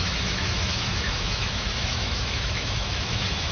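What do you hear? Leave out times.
Steady rain falling.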